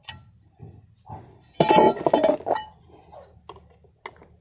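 Small metal parts and hand tools clinking and clattering as they are picked up and handled on concrete. The loudest clatter comes about two seconds in, with a few lighter single clicks before and after.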